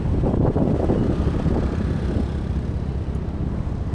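City street traffic rumbling, with wind buffeting the microphone and a few knocks mixed in.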